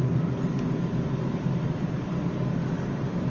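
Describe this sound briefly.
Steady low mechanical hum with a few faint clicks scattered through it.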